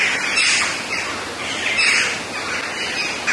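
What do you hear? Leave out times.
Many birds chirping and calling at once: a steady, dense chatter of short calls with no pause.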